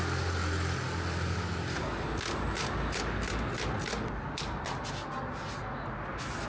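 A quick run of sharp clicks and taps over a steady low background hum.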